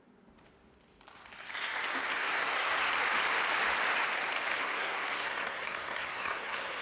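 Audience in a concert hall breaking into applause about half a second in, quickly swelling to dense, steady clapping.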